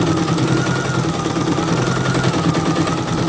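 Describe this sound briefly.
CNY portable computerized embroidery machine stitching: a rapid, steady needle clatter with a motor whine that steps up and down in pitch.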